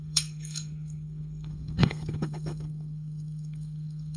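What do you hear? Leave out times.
Metal utensils clinking against a cast iron pan and a ceramic plate as spaghetti is served.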